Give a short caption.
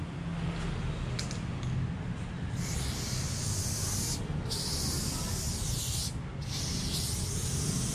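Aerosol spray paint can spraying: a few brief hisses.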